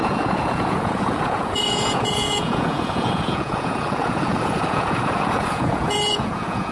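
Steady wind and engine noise of a motorcycle riding along a road, with a horn beeping twice in quick succession about one and a half seconds in and once more about six seconds in.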